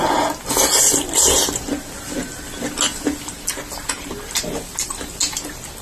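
Close-up eating sounds: chewing in the first couple of seconds, then a few sharp, separate clicks of a metal fork and spoon against a large iron wok.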